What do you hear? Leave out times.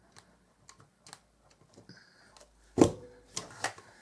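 Crop-A-Dile hand hole punch being handled and squeezed through folded card: light clicks and paper rustles.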